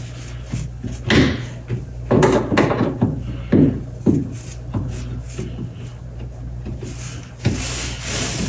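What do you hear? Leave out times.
Plastic trunk trim clip being pried and turned loose with a small tool.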